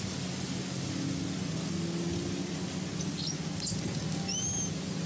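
Steady low engine rumble in the background, with two short high-pitched bird chirps about three and four and a half seconds in.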